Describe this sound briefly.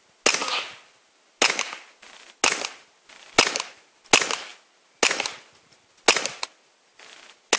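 Ruger SR22 .22 LR pistol fired through a long A-tec suppressor.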